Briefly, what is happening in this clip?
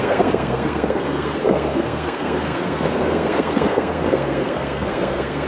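Shallow mountain stream rushing over rocks, a steady wash of running water.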